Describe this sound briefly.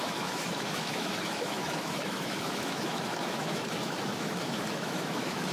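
Shallow creek water running over rocks, a steady rushing.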